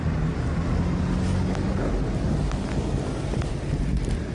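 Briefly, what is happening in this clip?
City street traffic: a steady low rumble of passing vehicles, with faint voices around.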